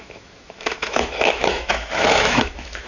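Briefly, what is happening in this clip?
A covered utility knife slitting the packing tape on a small cardboard box, in several bursts of scraping and cutting with short pauses between.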